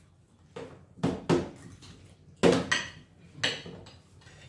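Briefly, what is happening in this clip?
Plastic water bottle, partly filled, being flipped and landing on a wooden tabletop.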